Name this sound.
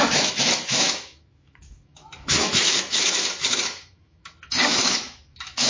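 ratchet wrench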